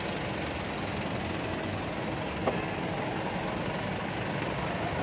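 Steady, engine-like background rumble, with one light click about two and a half seconds in.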